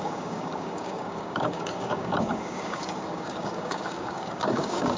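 Several sharp knocks and clatters of fishing gear and a landing net handle against an aluminum boat while a hooked catfish is brought in, the loudest a little under four and a half seconds in, over a steady low background noise.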